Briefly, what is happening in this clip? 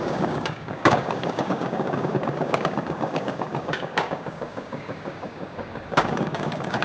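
Skateboard wheels rolling over rough street pavement, with a series of sharp cracks of the board striking the ground.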